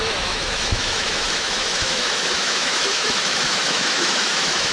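Stream water rushing over a smooth rock ledge in a steady, even hiss, with one short knock about a second in.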